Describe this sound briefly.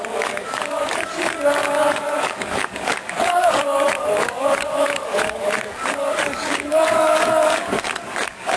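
A large football supporters' crowd singing a chant in unison, with many hands clapping in rhythm.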